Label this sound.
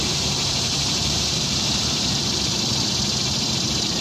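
insects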